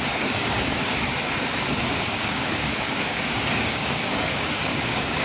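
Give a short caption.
Waterfall pouring down a rock face into a plunge pool: a steady, unbroken rush of falling and splashing water.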